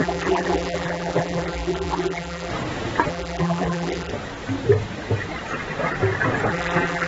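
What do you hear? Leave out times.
Underwater ambience heard through a GoPro's waterproof housing: faint, muffled water noise with scattered small clicks and crackles.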